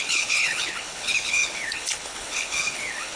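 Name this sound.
bird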